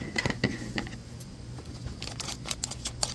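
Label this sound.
plastic wrapper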